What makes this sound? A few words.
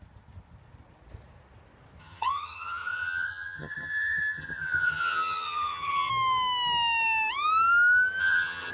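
siren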